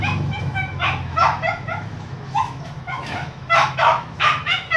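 Young puppy yelping: many short, high-pitched yips, some falling in pitch, coming faster and louder in the second half.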